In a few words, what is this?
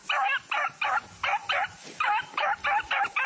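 dog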